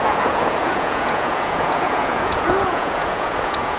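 Steady outdoor city ambience: a general murmur with faint, indistinct voices, and a short low tone that rises and falls about three seconds in.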